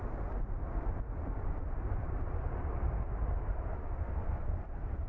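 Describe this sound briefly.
Jet engines of a Boeing 737-8 MAX (CFM LEAP-1B turbofans) running as the airliner rolls down the runway: a steady, loud jet roar with a deep rumble underneath.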